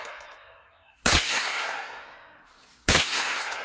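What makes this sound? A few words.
rifle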